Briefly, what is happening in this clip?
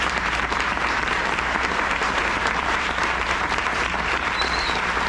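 Audience applauding.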